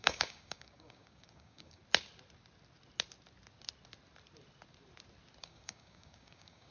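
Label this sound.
campfire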